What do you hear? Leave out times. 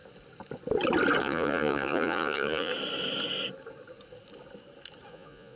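Scuba diver breathing through a regulator underwater.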